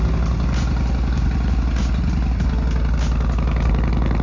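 Harley-Davidson V-twin engine idling steadily, running on a jump start after its battery went dead.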